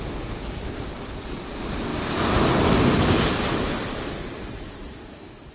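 Sea waves surging onto a shore: the wash swells to its loudest about halfway through, then draws back and fades away.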